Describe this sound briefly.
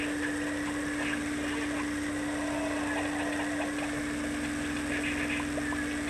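RC car driving along a paved path, heard from its onboard camera: a steady motor hum with the rumble of the tyres and small clicks and rattles from the chassis.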